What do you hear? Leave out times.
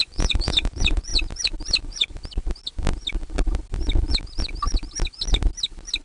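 Booted eagles calling at the nest.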